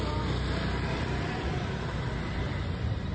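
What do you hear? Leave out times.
Outdoor street ambience.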